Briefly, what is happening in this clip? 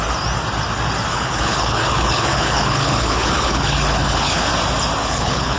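Steady low rumble of road traffic, with a few faint high bird chirps.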